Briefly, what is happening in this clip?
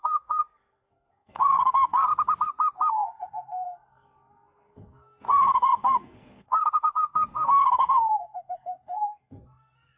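Zebra dove (perkutut) singing: repeated phrases of rapid staccato cooing notes, each trailing off into a lower purring tail, with short pauses between phrases.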